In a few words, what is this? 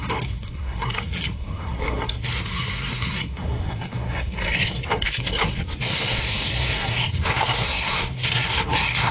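marker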